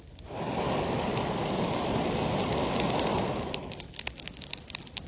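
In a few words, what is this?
fire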